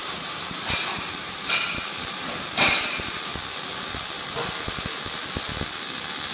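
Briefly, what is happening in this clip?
Robotic MIG welding arc: a steady sizzling hiss with crackling spatter, and a few sharper pops.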